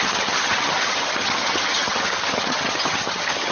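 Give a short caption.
Steady heavy rain falling on the tent.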